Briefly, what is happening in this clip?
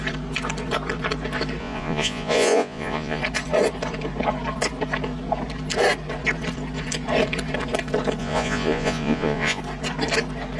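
Close-miked slurping of glass noodles (sweet-potato vermicelli) and wet chewing of braised pork, a continuous string of irregular sucking and smacking sounds with a few louder slurps now and then.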